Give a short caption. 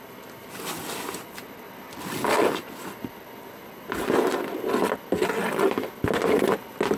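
Irregular handling noises of knocks, rustles and crackles as wires and test gear are moved about on a tabletop.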